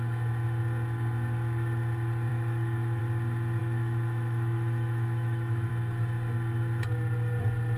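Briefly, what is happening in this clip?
Dragster engine running through open chrome headers, loud and rough.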